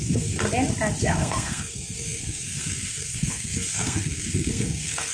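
Chopped broccoli and scrambled egg sizzling in a hot non-stick pan as they are stirred and tossed with a wooden spatula, with a steady hiss of frying under the scraping strokes.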